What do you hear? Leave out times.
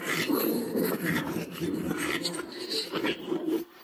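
Close-up eating sounds of a man biting and chewing a roast chicken drumstick coated in chili sauce: irregular chewing and mouth noises.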